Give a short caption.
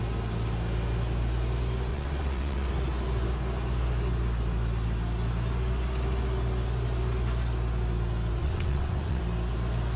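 Heavily loaded log truck's diesel engine running steadily under load as it climbs a steep dirt slope.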